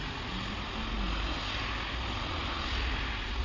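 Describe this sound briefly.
Single-disc rotary scrubbing machine running steadily, its motor humming and its brush scrubbing through soapy foam on a wet rug.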